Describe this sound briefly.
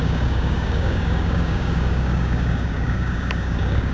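Car engine under way on an unpaved forest road, its note rising and falling again and again as it accelerates and changes gear, over a deep rumble.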